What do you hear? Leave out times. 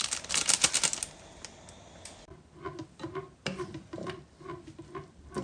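Cooking sounds from a pan of instant ramen in broth being stirred with a wooden spatula.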